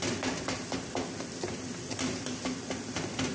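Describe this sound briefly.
Wooden spatula scraping and knocking against a nonstick frying pan while stirring a minced-meat and tomato filling, over a steady hiss of frying and a steady hum.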